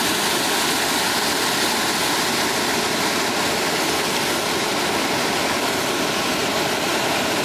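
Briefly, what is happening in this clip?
Loud, steady rush of white water cascading over and between boulders.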